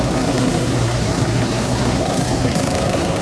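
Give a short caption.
Eastonmade log splitter's gas engine running steadily.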